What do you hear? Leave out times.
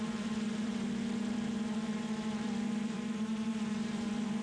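Hubsan Zino Pro drone's motors and propellers whining steadily while hovering, heard close up from a camera mounted on the drone.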